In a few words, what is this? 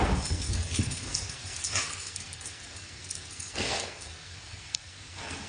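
dog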